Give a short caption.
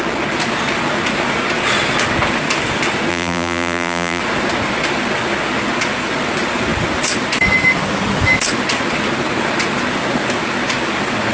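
Steady background hiss with a few short, sharp clicks scattered through it.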